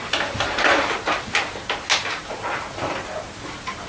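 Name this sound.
paper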